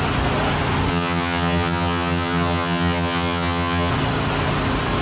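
Busy city street traffic: cars and taxis driving past, a steady wash of engine and tyre noise.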